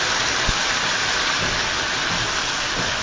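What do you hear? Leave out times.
Oyster-sauce mixture sizzling with a steady hiss in a hot pan of fried tofu cubes as they are stir-fried.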